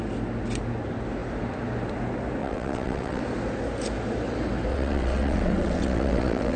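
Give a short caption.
Snap-off utility knife shaving a thin wooden stick.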